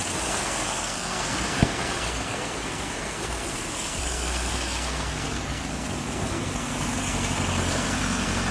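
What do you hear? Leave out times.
Street traffic on a wet road: vehicles driving past with tyre hiss on the wet asphalt. A vehicle engine runs close by.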